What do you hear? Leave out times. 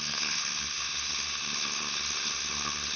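Coil tattoo machine buzzing steadily as it drives the needles into the skin.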